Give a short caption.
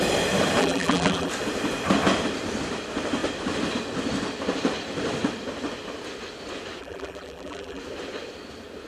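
Electric commuter train pulling away from the platform.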